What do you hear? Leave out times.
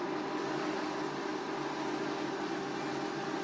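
Electric biomass pellet mill running steadily: a loud, even mechanical drone with a constant hum.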